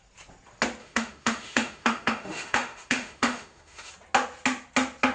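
Trowels patting and tapping wet cement mortar into a floor groove: a run of sharp knocks, about three a second, starting about half a second in, with a short break a little past the middle.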